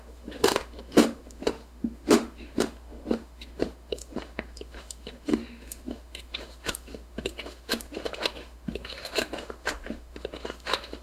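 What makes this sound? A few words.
chewing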